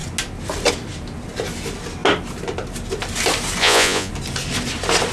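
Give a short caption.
Cardboard box and paper packaging being handled and opened.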